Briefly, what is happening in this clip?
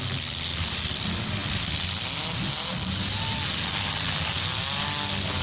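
Several demolition derby cars' engines running loudly together, revving up and down as the cars push and maneuver on the dirt track.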